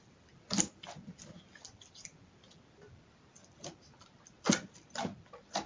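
Hands kneading and pressing green glitter slime, giving irregular sticky pops and clicks as air pockets burst, the loudest about half a second in and again near the end.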